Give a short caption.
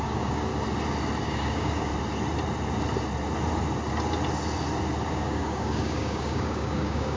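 JCB backhoe loader's diesel engine running steadily under load as the backhoe digs soil.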